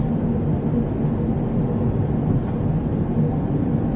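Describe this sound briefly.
Airliner cabin noise at cruise beside a wing-mounted turbofan engine: a steady, deep rush of engine and airflow with a faint steady hum. A couple of faint clicks come late on.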